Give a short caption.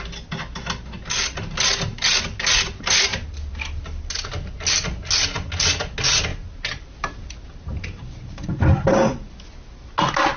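Hand assembly of steel grinder parts and hardware: three runs of rapid, even ratchet-like clicking, and a few separate sharp metal knocks between them.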